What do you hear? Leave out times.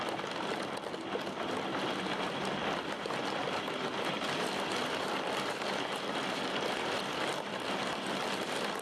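Heavy rain and gusting wind of a supercell thunderstorm.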